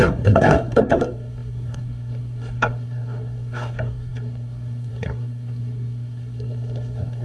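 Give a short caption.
A capybara moving about and feeding in bathwater, recorded underwater: several clusters of sharp clicks and knocks.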